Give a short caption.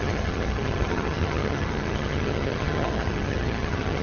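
Renfe class 269 electric locomotive hauling a train in towards the platform, heard at a distance as a steady rumble.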